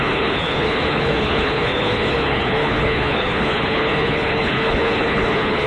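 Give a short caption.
Syma X5C quadcopter's motors and propellers buzzing loudly in flight, heard up close from its own onboard camera.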